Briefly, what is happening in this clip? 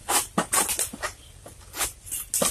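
Long-pole oil palm harvesting sickle (egrek) rasping against a palm frond stalk in a string of short, irregular cutting strokes.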